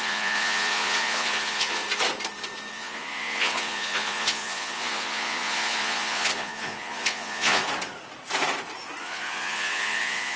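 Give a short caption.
Peterbilt 320 garbage truck with an Amrep automated side-loader working its arm: the engine revs up and down and the hydraulic whine rises and falls with it several times. Sharp clanks come from the arm gripping and dumping the cart, along with air-brake hisses.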